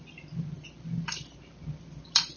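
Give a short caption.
A man chewing pizza.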